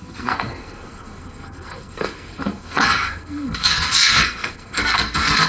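Handling noises on a workbench: a sharp click about three seconds in, then a run of short scraping and rattling sounds.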